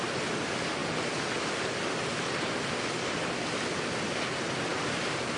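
Steady, even rushing of wind and water heard from aboard a boat moving along a river.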